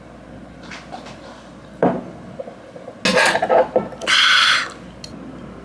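A soju shot glass set down on a wooden table with a sharp click, then a few quick knocks and clatters, and a short, loud breathy exhale just after a shot of soju.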